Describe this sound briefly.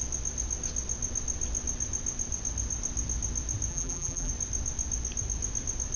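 A cricket trilling steadily in fast, even pulses at a high pitch, over a low steady hum.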